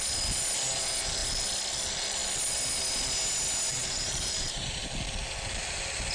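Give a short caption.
Angle grinder with a thick grinding wheel running at full speed while an axe blade is ground against the wheel: a loud, steady high whine with grinding hiss, starting suddenly at the outset.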